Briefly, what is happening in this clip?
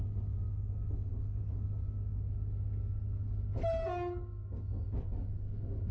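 SNCF AGC multiple unit heard from its cab as it accelerates out of the station.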